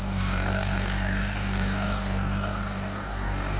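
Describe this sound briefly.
JCB 3DX backhoe loader's diesel engine running.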